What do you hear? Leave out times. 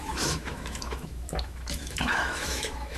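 Spoons and chopsticks clinking and scraping against bowls and dishes while eating soup. Irregular sharp clicks and short scrapes come through, with a steady low hum underneath.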